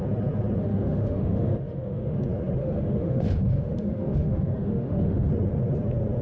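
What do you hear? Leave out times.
Car cabin noise while driving: a steady low rumble of engine and road, with one sharp knock late on.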